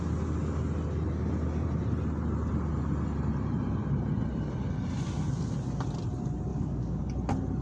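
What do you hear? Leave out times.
Car driving, heard from inside the cabin: a steady low engine drone with tyre and road noise.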